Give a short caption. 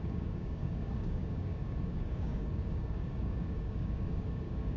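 Steady in-flight cabin noise of an Airbus A350: a low, even rumble of engines and airflow.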